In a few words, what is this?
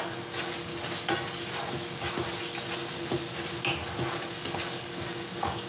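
frying pan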